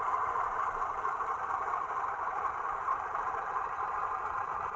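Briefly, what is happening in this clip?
DCC sound decoder in a model Class 31 diesel locomotive playing a steady diesel engine sound through its small onboard speaker as the model runs along the track.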